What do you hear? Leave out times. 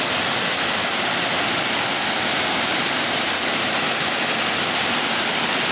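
Steady rush of Enfield Creek's water cascading through the shale gorge.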